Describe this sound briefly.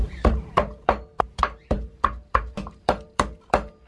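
Wooden pestle pounding garlic cloves in a wooden mortar.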